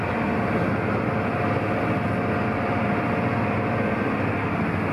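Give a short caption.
Sightseeing boat under way, heard from inside its cabin: a steady engine drone over the rush of water and spray along the hull.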